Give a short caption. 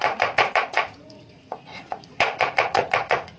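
Kitchen knife slicing red onions against a cutting board.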